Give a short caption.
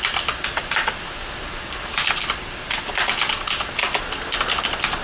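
Typing on a computer keyboard: quick runs of keystroke clicks in short bursts with brief pauses between them.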